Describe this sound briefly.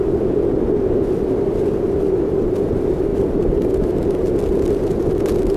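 Steady low hum with a rumble underneath: background room tone, with no speech.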